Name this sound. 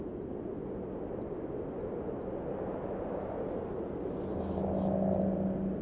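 drone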